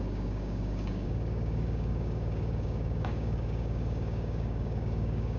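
A steady engine hum, its note shifting about a second in, with two sharp clicks as the plastic top-case mounting plate is handled on the rack, the louder one near the end.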